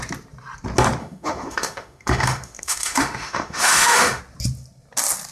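Handling noise from a Black & Decker Mouse detail sander and its hard plastic carry case: irregular knocks and clatter as the sander is lifted out and set down on a wooden floor, with a scraping rustle a little past halfway and another near the end. The sander is not running.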